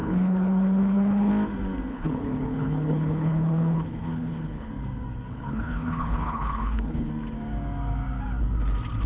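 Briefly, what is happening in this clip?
Opel Speedster's naturally aspirated 2.2-litre four-cylinder engine driven hard on track, heard from inside the cabin: its pitch climbs repeatedly under acceleration and drops back at gear changes and for corners, over a heavy low rumble.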